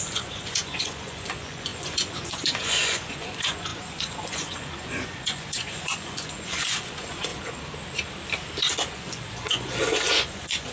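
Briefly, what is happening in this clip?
Eating sounds of santol fruit: irregular wet clicks and smacks from mouths sucking and chewing the pulp, with a few short slurps.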